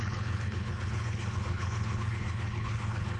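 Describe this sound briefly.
Diesel locomotives of an approaching BNSF loaded coal train: a steady low engine drone that grows gradually louder.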